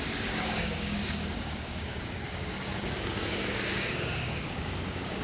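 Steady city road traffic: car engines running and tyres hissing on the wet road as vehicles pass.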